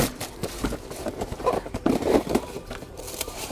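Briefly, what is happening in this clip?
Tissue paper crinkling and a cardboard shoebox being handled as sneakers are packed into it, with scattered short knocks and rustles of box and paper.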